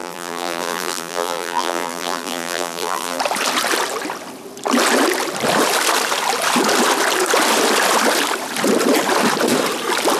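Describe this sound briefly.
Water splashing and churning as two swimmers grapple in a swimming pool, one breaking free of the other's hold in a lifeguard release drill.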